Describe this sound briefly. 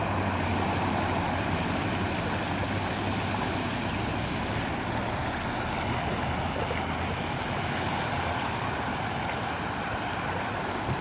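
Floodwater rushing steadily over a street, a continuous wash of flowing water.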